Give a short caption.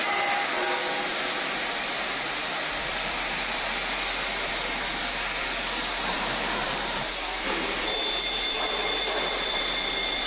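CNC machine tool cutting an eccentric on a metal workpiece under coolant spray: a steady hiss of machining and spraying coolant.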